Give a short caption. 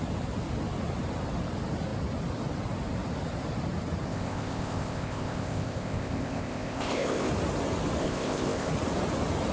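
River water rushing over a low-head dam's weir.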